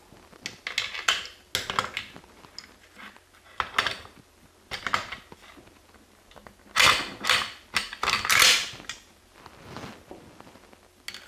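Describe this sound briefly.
Metal clicks and clacks of RPK light machine gun parts being handled during assembly.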